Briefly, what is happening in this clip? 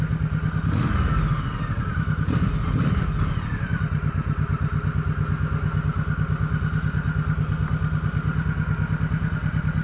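Chopper motorcycle engine running steadily under way.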